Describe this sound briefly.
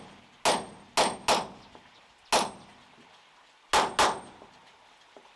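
Hammer striking a metal rod to drive it into wooden floorboards: sharp metallic clangs, each with a brief high ring, about three dozen strikes at an uneven pace, often in quick runs of two to four.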